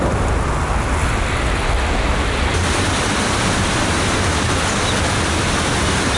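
Steady outdoor ambience: an even hiss over a fluctuating low rumble, with no distinct events. The hiss brightens abruptly about two and a half seconds in.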